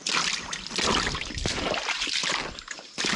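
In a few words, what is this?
footsteps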